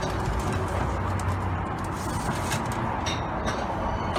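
Ceramic dishes clinking lightly as they are stacked on cupboard shelves, several sharp clinks in the second half, over a steady low hum.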